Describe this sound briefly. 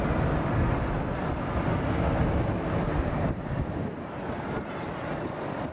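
Diesel engines of heavy tractor units, including Renault T and Scania trucks, running as they drive slowly past at close range one after another.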